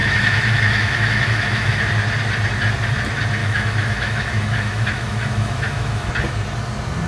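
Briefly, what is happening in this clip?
Sound decoder in an HO-scale Kato GE AC4400CW model locomotive playing a diesel engine idling through the model's small speaker.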